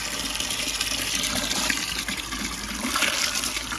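Garden hose running steadily into a plastic barrel partly full of liquid manure, the stream splashing into the liquid's surface.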